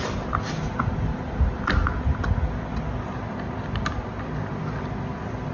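Scattered light clicks and taps as a screwdriver and fingers work on the plastic housing and copper coil of an opened induction cooktop, with one sharper click about one and a half seconds in, over a low steady background.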